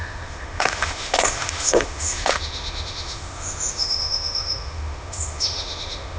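Woodland birds singing, with high falling whistles and a quick trill, over a steady low rumble. Starting about half a second in, there are four sharp knocks about half a second apart.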